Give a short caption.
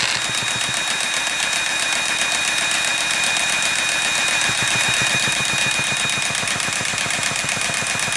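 Small nitro glow engine of an HPI Firestorm RC truck running from a cold start.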